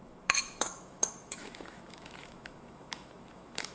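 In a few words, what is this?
beep and dishes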